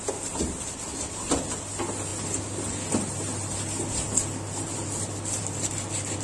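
Terry-cloth towel wiping and rubbing across a stainless steel stovetop: faint scrubbing strokes with a few soft knocks, over a steady low hum.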